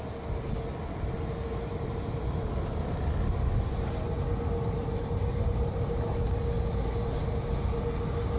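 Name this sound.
insects, jet engine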